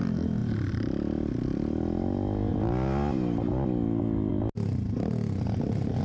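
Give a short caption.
Single-cylinder 140 cc pit bike engine being ridden, its revs rising and falling again and again as the throttle is worked.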